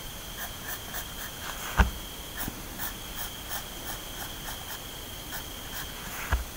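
Graphite pencil scratching on paper in quick, short shading strokes, several a second, faint. Two brief soft knocks stand out, about one and a half seconds in and near the end.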